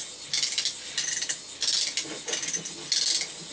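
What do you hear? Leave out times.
A 3D-printed walking robot's legs driven by a small right-angle gear motor and cams.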